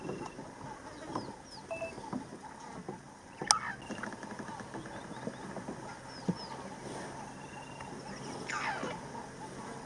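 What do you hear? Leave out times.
A bird calling.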